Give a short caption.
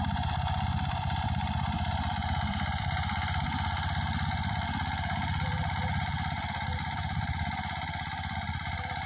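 Mahindra Yuvraj 215 tractor's single-cylinder diesel engine running steadily under load while pulling a cultivator, with a fast even thudding beat, growing slowly fainter as the tractor moves away.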